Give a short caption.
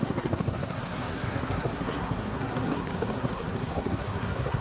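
LifeTeam air-ambulance helicopter flying overhead with steady rotor and engine noise.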